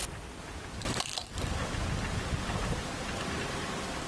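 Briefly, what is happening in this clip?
Car tyre slowly rolling onto small objects on concrete and crushing them: a run of sharp cracks, snaps and crackling.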